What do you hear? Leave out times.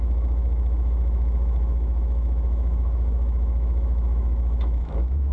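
Ford Sierra RS Cosworth's turbocharged 2.0-litre four-cylinder engine idling with a heavy low rumble, heard from inside the cabin.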